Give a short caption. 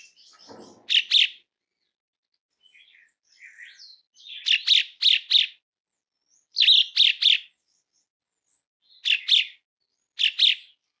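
Caged Asian pied starling (jalak suren) calling loudly again and again.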